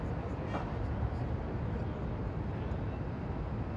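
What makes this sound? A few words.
traffic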